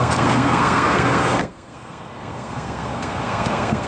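Rustling, hissing handling noise from the camera being moved, cut off suddenly by a sharp click about one and a half seconds in, followed by fainter noise that slowly grows louder.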